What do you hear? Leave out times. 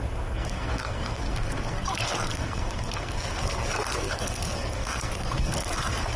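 Fast-flowing river rapids running steadily.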